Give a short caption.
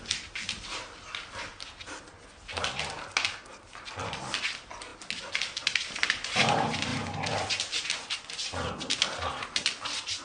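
Two dogs, a Labrador retriever and an Old English Sheepdog, play-fighting with barks at intervals and claws clicking and scrabbling on a hard floor.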